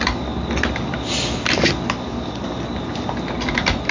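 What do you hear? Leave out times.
Typing on a computer keyboard: irregular key clicks in short runs.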